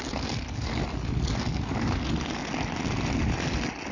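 Inline skate wheels rolling over rough asphalt, a steady low rumble that eases off about three and a half seconds in.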